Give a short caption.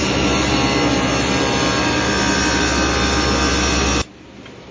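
Table saw cutting a sheet of aluminium.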